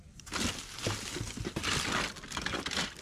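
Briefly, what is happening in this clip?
Hands rummaging through a cardboard box of toys: plastic bags rustling and crinkling, with a run of small knocks and clicks as plastic toy pieces and cardboard are moved about.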